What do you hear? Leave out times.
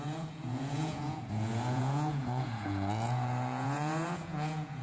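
Mazda RX-7 FC's 13B rotary engine revving hard while drifting.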